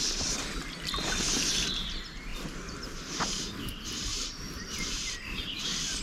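Birds singing in short, repeated high phrases over a steady low outdoor wash, with a couple of faint clicks.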